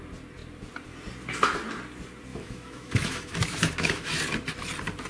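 Carded blister-pack toy cars handled against a cardboard shipping case: a light scrape about one and a half seconds in, then a couple of seconds of quick plastic-and-cardboard clicks and rustles as cards are shuffled and picked out.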